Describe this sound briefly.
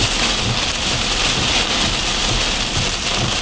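Heavy, blinding rain pounding steadily on a vehicle's windshield and roof, a dense patter of drops heard from inside the vehicle.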